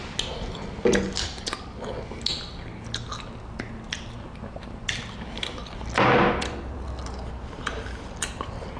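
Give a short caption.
Eating at a table.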